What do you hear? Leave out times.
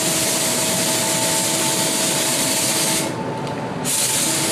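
Air-fed gravity-feed spray gun hissing as it sprays paint.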